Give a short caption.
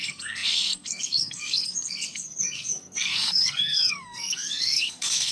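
Caged starlings, a finch-billed myna (jalak rio-rio) and a jalak kapas, singing nonstop: a continuous stream of rapid high chirps, squeaky notes and short sliding whistles.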